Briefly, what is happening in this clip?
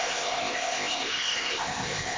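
Horizontal band sawmill cutting lengthwise through a large log.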